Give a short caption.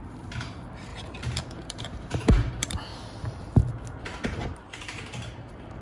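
Paper pages and inserts being handled and flipped in a pocket Filofax ring binder: light clicks and rustles.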